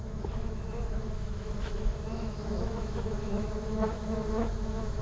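Many bees buzzing steadily, a colony stirred up while its nest is broken open. A small click sounds about one and a half seconds in.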